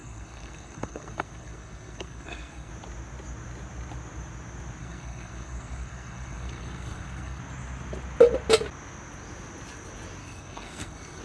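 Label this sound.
insects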